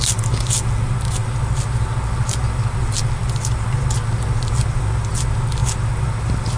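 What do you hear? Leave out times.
Bearded dragon biting and chewing lettuce: irregular crisp crunches and clicks.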